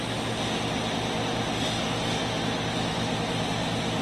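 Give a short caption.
Toshiba TMD-13 CNC vertical boring mill running with its rotary table turning: a steady machine hum with a hiss over it.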